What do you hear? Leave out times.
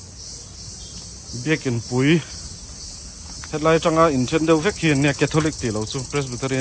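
A steady, high-pitched insect chorus.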